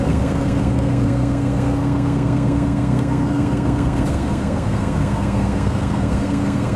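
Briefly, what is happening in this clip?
Cummins Westport ISX12 G natural-gas engine of an MCI D4500CT coach running steadily under way, heard from inside the coach. It makes a constant low drone with a few held tones over a rushing background.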